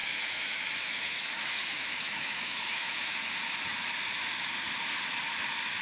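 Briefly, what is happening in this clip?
Eurofighter Typhoon fighter jets' twin EJ200 turbofans running steadily on the ground at low power, a continuous high whine over a jet rush.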